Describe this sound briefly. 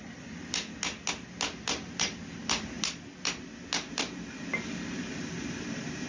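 A small hammer tapping on a metal casting pattern.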